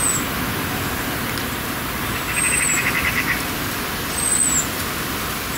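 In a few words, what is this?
bird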